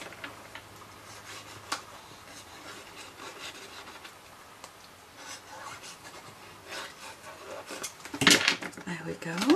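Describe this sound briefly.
Hands handling and rubbing folded card stock as a small card box is pressed and glued, quiet overall.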